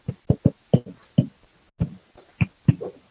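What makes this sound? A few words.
stylus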